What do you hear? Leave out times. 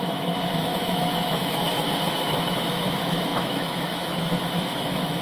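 Horizontal band sawmill running, its blade cutting through a large log with a steady machine noise and a high, hissing cutting sound.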